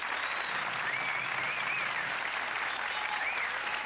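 Studio audience applauding, a dense steady clapping, with a few high voices cheering over it.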